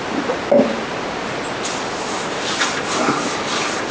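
A glass set down on a wooden box: one sharp knock with a short ring just under a second in, then faint rustling of hands.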